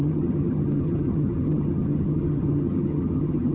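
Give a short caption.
Steady jet airliner cabin noise from a seat by the wing of a Boeing 737: a loud, constant rumble of engines and airflow.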